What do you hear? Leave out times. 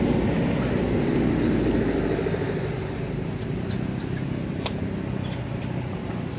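A motor vehicle passing by.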